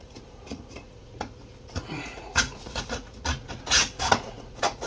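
Hollow 3D-printed plastic parts and tubes knocking and clicking together as they are handled and fitted, in irregular taps, the loudest about four seconds in.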